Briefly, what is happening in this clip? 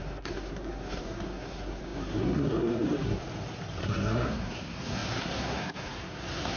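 Off-road UAZ 4x4 engine running steadily.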